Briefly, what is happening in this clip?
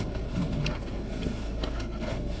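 Cardboard box being handled and folded shut, with flaps scraping and short clicks of cardboard, over a steady low rumble inside a car.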